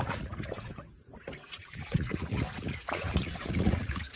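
Water splashing and trickling in a dog's paddling pool as a garden hose runs into it and a dog moves about in the water.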